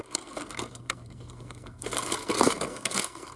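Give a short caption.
Plastic packaging crinkling and rustling, with irregular sharp clicks, as hanging store merchandise is handled on its display hooks.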